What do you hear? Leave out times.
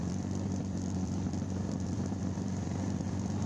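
Bajaj Pulsar 220F's single-cylinder engine running steadily under way.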